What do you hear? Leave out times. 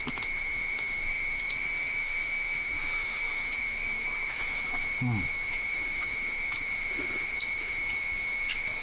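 Forest insects keep up a steady, high-pitched drone on one tone.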